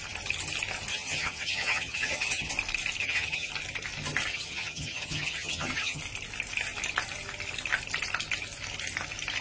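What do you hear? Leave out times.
Kebab patties, still icy from the fridge, sizzling and crackling in hot oil in a nonstick wok: a steady hiss with many small pops of spitting oil.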